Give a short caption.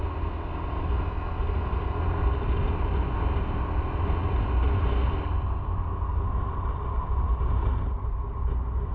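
Motorcycle running at road speed, a steady engine drone mixed with wind and road noise.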